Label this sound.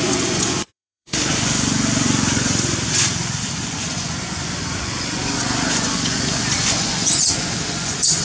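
ambient noise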